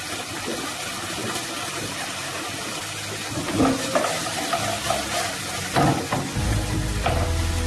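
Freshly added raw potato cubes sizzling in hot oil in a nonstick frying pan, stirred with a wooden spoon: a steady hiss with a few knocks of the spoon against the pan from about halfway through.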